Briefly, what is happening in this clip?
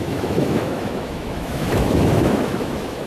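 Sea waves washing, with wind rushing on the microphone.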